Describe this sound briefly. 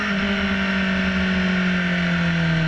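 Sport motorcycle engine heard close up from a camera on the fairing.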